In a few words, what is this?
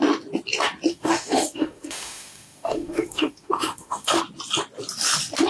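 chewing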